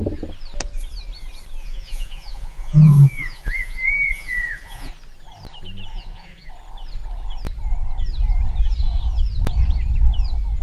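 Birds chirping and whistling in the bush, with a call repeated about twice a second from the middle on, over a low rumble that grows loud in the second half. It opens on the last of a lion's snarl, and a short low sound comes about three seconds in.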